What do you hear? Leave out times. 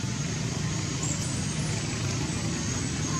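Steady low rumble of outdoor background noise.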